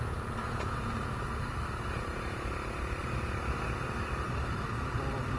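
Motorcycle running steadily while riding, with faint engine sound under road and wind noise.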